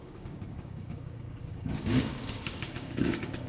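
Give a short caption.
TM 250 two-stroke single-cylinder dirt bike engine coming closer and getting louder.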